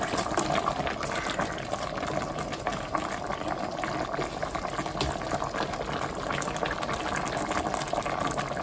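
Spicy red braised-chicken stew bubbling at a simmer in a stainless steel pot, a steady bubbling as the sauce reduces.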